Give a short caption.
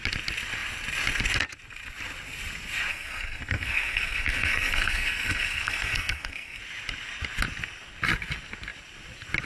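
Skis scraping and hissing over packed snow while skiing downhill.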